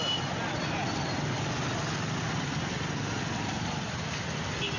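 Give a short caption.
Many motorcycle and scooter engines running together in a slow-moving motorcycle rally, with men's voices over them.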